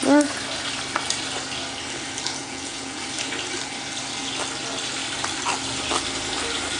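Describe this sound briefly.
Close-miked wet chewing and mouth sounds of a person eating a mouthful of bibimbap, with a few small clicks, over a steady low hum.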